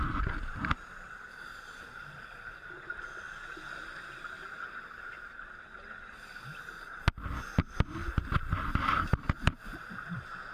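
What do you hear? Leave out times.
Underwater sound.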